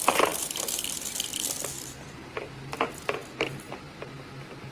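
Water running from a tap with a bright hiss, shut off about two seconds in. Then a few light clicks and clinks of a feeding spoon and a plastic toy.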